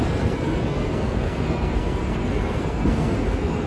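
Steady rumble of an R142 subway car running along the track, heard from inside the car.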